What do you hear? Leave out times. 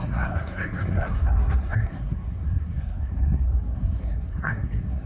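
A horse's hooves thudding on grass turf, with indistinct talk from people nearby. A steady low rumble runs underneath.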